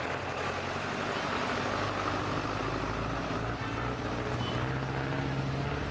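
Street traffic: a motor vehicle's engine runs close by with a low steady hum that rises slightly about four to five seconds in, over a continuous road noise.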